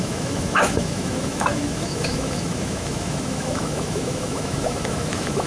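Baitcasting reel being cranked to wind in line over a steady outdoor hiss. Two sharp clicks stand out, a little under a second in and just under two seconds in, with a few faint ticks near the end.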